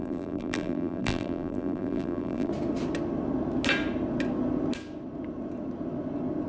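Blacksmith's hand hammer striking a red-hot bar on the anvil: a few irregular ringing blows with lighter taps between, the loudest about three and a half seconds in. A steady low hum runs underneath.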